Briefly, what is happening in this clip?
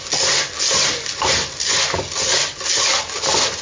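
Bare hands mixing a wet gravlax cure of grated beetroot, sea salt and brown sugar in a ceramic bowl.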